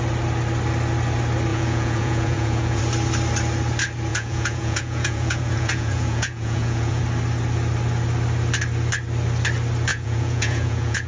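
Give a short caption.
Steady low hum of the wok stove's gas burner.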